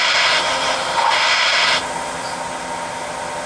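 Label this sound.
model steam locomotive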